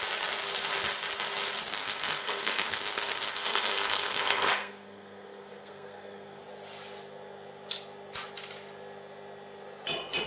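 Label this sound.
arc welder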